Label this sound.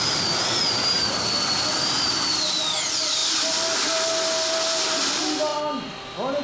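turbine engine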